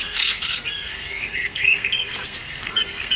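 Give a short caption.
A chorus of birds chirping and calling over one another, with a few sharp, loud calls standing out now and then.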